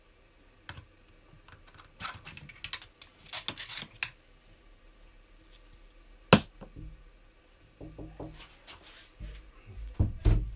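Handling noise from the aluminium crankcase of a disassembled model nitro engine: scattered light clicks and taps of metal parts, with one sharper click about six and a half seconds in. Near the end come a few dull knocks as the crankcase is set down on the table.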